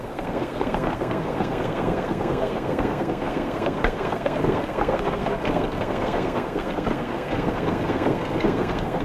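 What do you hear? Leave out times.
A column of soldiers and horse-drawn carts on the move: a dense mixed murmur of many voices, footsteps and wheels.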